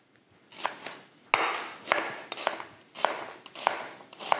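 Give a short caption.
Chef's knife cutting through a peeled yellow onion onto a plastic cutting board.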